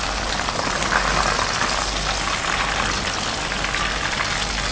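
Cornstarch-coated chicken pieces deep-frying in hot oil in a wok, a steady sizzle; the chicken is crisp and nearly done.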